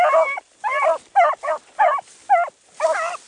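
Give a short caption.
A pack of beagles baying as they run a rabbit's track.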